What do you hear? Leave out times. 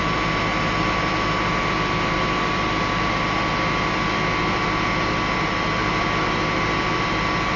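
Biedenbach WABI-K 300 knuckle boom crane's hydraulic power pack running steadily as it holds and moves a 55-ton test load: a mechanical hum with a steady high whine.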